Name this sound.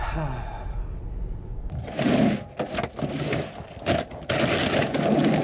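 rustling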